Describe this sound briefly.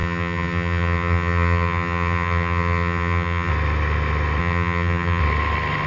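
Paramotor engine and propeller running steadily in powered flight.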